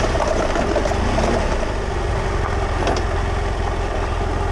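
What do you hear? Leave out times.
Motorcycle engine running as the bike rides along a dirt track, mixed with wind rushing over the microphone.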